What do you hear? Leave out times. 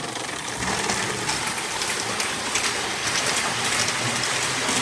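Postwar Lionel 736 Berkshire O-gauge model steam locomotives running on three-rail track: a steady mechanical rumble and rapid clatter of motors and wheels.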